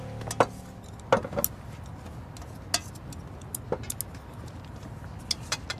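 Light, irregular clinks and taps of eating utensils against bowls, about ten scattered strikes.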